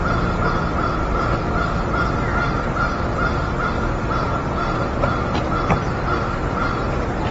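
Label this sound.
crow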